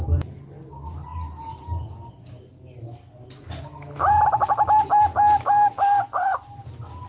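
Zebra dove (perkutut) cooing: about three and a half seconds in, a quick rolling run of about nine short, clear coos, each rising and falling, about four a second, lasting a little over two seconds. A low hum sounds briefly at the start.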